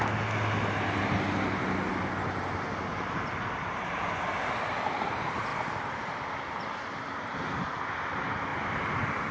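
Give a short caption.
Road traffic on a multi-lane boulevard.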